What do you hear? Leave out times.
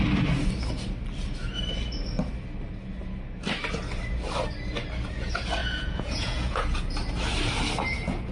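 Cardboard packaging being opened by hand: a box's inner tray slid out and its flaps folded back, with irregular rustles, scrapes, taps and the odd short squeak of card on card.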